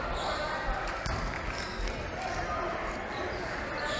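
A basketball bouncing on a hardwood gym floor, with thumps about a second in and again about two seconds in, over a murmur of voices in a large echoing hall.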